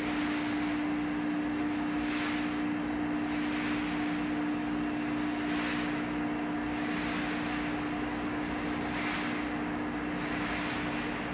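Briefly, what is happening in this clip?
Machinery in a tanker's cargo pump room running continuously.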